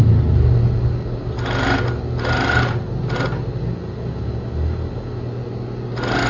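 Industrial coverstitch machine stitching in several short bursts, three in quick succession and then three more a few seconds later, over the steady low hum of its motor. The waistband elastic of a pair of shorts is being topstitched down.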